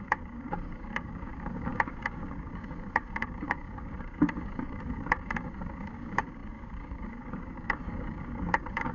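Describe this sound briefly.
Bicycle riding over a rough, leaf-covered dirt trail: a steady rumble of tyres and movement, with frequent irregular clicks and rattles as the bike jolts over bumps.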